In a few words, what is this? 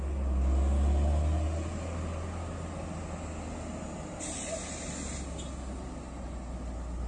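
truck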